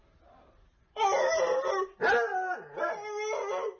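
A cat yowling in three drawn-out, wavering calls that sound like "awuvu huu", starting about a second in.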